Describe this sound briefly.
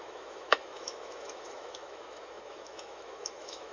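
Wood fire burning in a fireplace.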